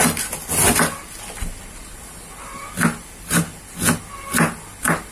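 Kitchen knife shredding young cabbage on a wooden cutting board: a couple of slicing strokes in the first second, then, after a short pause, five sharp knocks of the blade on the board about two a second.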